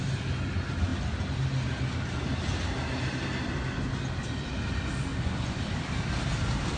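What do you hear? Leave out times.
Florida East Coast Railway double-stack intermodal container cars rolling steadily past: the continuous rumble of steel wheels on rail.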